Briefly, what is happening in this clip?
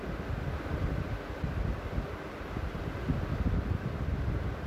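Wind buffeting the microphone: a loud, gusty low rumble that rises and falls in surges.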